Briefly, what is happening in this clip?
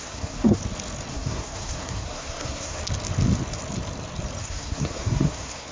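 Bicycle being ridden: a steady rattle and hum from the bike and tyres, broken by several dull knocks as it goes over bumps.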